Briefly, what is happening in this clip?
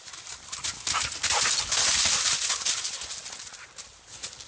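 Dry leaf litter crunching and rustling under a yellow Labrador's running paws.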